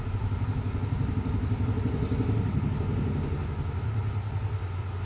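A steady low mechanical hum, swelling in the middle and easing off toward the end.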